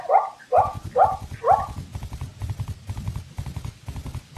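Zebra calling: five short, barking yelps about half a second apart, each rising in pitch, over the first two seconds. Fast, low thudding hoofbeats of a gallop follow and run on.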